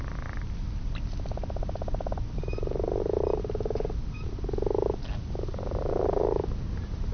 common frogs and common toads in a garden pond ... xlr sass on tripod to zoom h5 ... time edited extended unattended recording ...